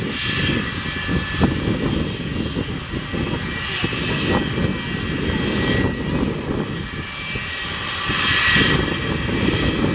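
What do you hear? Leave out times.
Airbus A320-family twinjet's engines at takeoff power.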